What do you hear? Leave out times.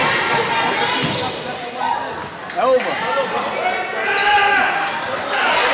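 Sneakers squeaking on a hardwood gym floor during basketball play, with a ball bouncing and players and spectators calling out.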